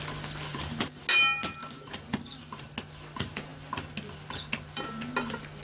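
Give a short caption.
Dough being kneaded by hand in a shallow metal tray.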